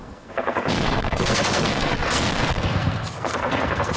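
Rifles firing rapidly into the air. The shooting drops away just after the start, then picks up again about half a second in as an uneven run of shots with a heavy low rumble, which thins out near the end.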